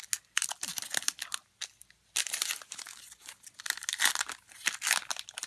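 Wrapper of a Topps football trading-card pack crinkling and tearing as it is ripped open by hand, in several bunches of rustling that die down near the end.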